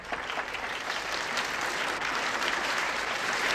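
Audience applause, starting sparse and swelling into dense clapping that is loudest near the end.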